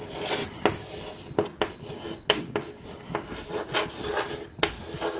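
Chalk writing on a chalkboard: short scratching strokes with several sharp taps as the chalk meets the board.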